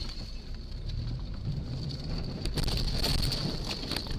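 Car cabin noise picked up by a dashcam while driving: steady road and engine rumble with wind and a high-pitched whine, and a few sharp knocks in the last couple of seconds.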